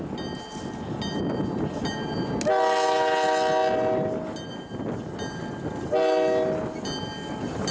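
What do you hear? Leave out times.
CN diesel freight locomotive sounding its multi-chime air horn in the grade-crossing pattern: long, long, short, long.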